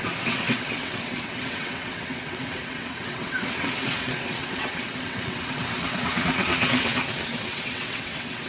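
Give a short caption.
Freight train of open gondola wagons rolling past close by, a steady rumble with wheels clattering over rail joints. With the train braking, a high hiss of brake shoes on the wheels swells up several times.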